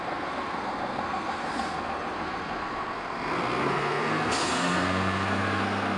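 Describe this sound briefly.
American LaFrance aerial ladder fire truck's diesel engine running.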